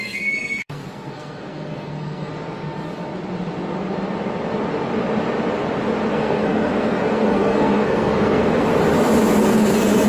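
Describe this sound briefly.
NS 1700-class electric locomotive with DD-AR double-deck carriages running past a station platform.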